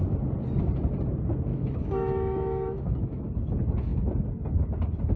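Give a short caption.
Dense rumble and rail clatter of a passenger train running close alongside.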